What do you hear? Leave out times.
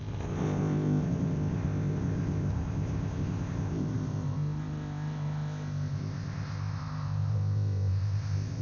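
Jet ski engine running under way with the hiss of spray and wind.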